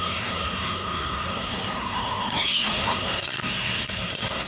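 A small electric 1/18-scale RC crawler's motor and plastic gears whining steadily as it crawls up a stony dirt slope, with a short louder scrape a little past halfway and scattered clicks of tyres and stones after it.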